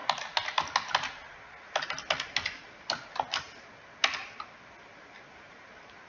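Computer keyboard keys being pressed as a password is typed, a couple of quick runs of clicks, then one louder single key press about four seconds in.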